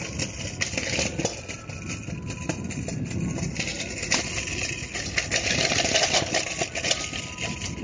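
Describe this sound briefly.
Street traffic noise with scattered clicks.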